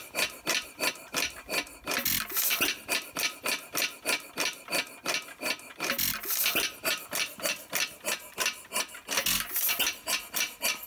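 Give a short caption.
1922 3hp Bates & Edmonds Bull Dog single-cylinder hit-and-miss engine running.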